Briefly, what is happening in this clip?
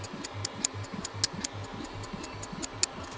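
Artillery Genius Pro 3D printer auto bed leveling.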